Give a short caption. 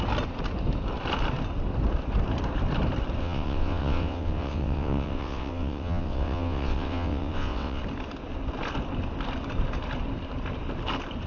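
Mountain bike ridden fast over a rough dirt trail: tyres rumbling and the bike rattling, with wind buffeting the camera microphone and frequent sharp knocks as it hits bumps.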